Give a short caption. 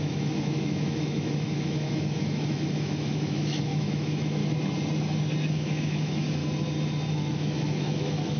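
Steady low mechanical drone of a running vehicle.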